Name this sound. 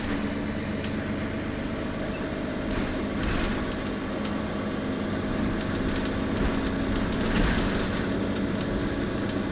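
bus engine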